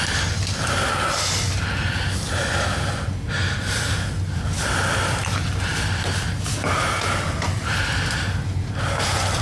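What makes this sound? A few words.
breathing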